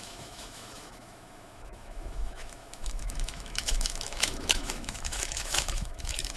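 Foil wrapper of a 2021 Panini Contenders football card pack crinkling as it is torn open and handled, a run of quick, faint crackles that starts about two and a half seconds in.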